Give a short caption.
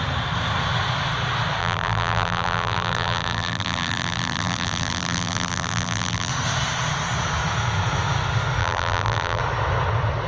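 Finnair Airbus A319 jet airliner coming in to land.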